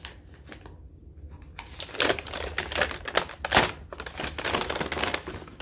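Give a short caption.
Hands unwrapping a small wrapped advent calendar package, the wrapping crinkling and tearing in irregular handling.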